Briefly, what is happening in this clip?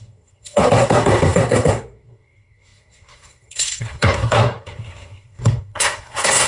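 Kitchen utensil clinking and scraping against a mixing bowl in five short bursts of rapid strokes while the sifted dry cake mix of flour, baking powder and soda is stirred.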